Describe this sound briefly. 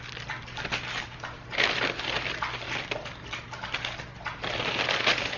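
Paper takeout bag and paper-wrapped biscuit sandwiches rustling and crinkling as they are pulled out and handled, in several bursts.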